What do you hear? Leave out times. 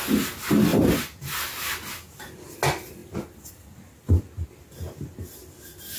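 Hands brushing and rubbing flour across a floured work surface in a series of scraping strokes, with a few soft knocks of hands and dough on the table.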